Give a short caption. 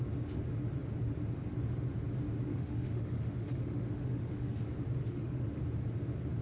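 Steady low hum throughout, with scattered faint crunching clicks of a cat chewing dry kibble and grilled fish.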